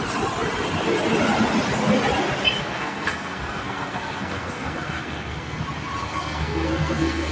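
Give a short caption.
Steady roadside highway traffic: trucks, cars and motorcycles driving past.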